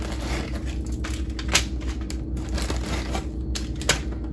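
Graham crackers being handled out of a crinkling plastic sleeve and set down on a foil-lined baking sheet, with scattered light clicks and two sharper ones, just under two seconds in and about four seconds in.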